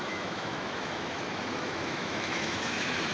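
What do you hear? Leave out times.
Steady road traffic noise.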